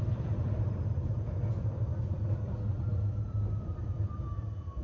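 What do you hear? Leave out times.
Inside a 71-931M Vityaz-M low-floor tram running on the track: a steady low rumble of wheels and running gear, with a few faint clicks.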